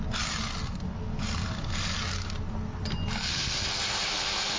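Cordless ratchet spinning a power steering pump mounting bolt that keeps missing its threaded hole: two short runs, then a longer steady run from about three seconds in.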